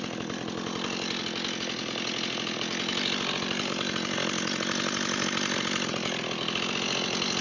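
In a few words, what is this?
chainsaw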